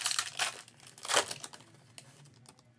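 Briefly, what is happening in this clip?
Foil trading-card pack wrapper being torn open and crinkled by hand.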